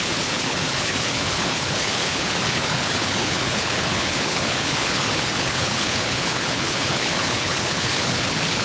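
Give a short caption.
Niagara's Horseshoe Falls pouring down just outside a rock tunnel portal: a steady, loud, hissing rush of falling water that never lets up.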